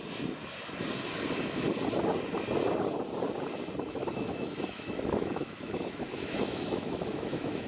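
Airbus A220-300's Pratt & Whitney PW1500G geared turbofans running at taxi power as the airliner rolls past: a rushing engine noise with a faint steady whine above it.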